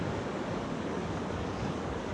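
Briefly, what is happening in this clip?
Steady rush of a fast, clear mountain river flowing over stones and pebbles.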